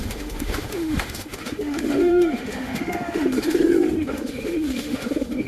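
Several racing pigeons cooing together, low wavering calls that overlap, with a few short clicks among them.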